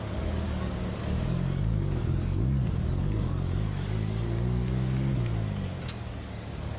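Gemballa-tuned Porsche 997 Turbo's twin-turbo flat-six revving and pulling away: a quick rev about two and a half seconds in, then the engine note rising as the car accelerates, dropping away near the end. A sharp click about six seconds in.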